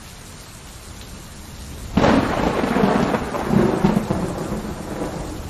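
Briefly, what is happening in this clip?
Steady rain with thunder.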